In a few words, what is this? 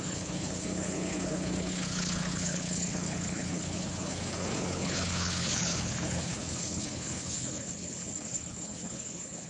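engine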